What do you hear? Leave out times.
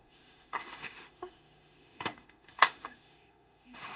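Zucchini halves set down and pressed into a disposable aluminium foil pan: a few sharp knocks and crinkles of the thin foil.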